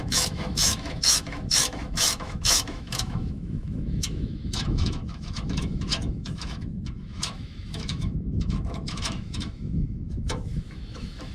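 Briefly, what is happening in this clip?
Hand ratchet wrench clicking in rapid runs as it tightens the bolt of a stainless steel exhaust band clamp.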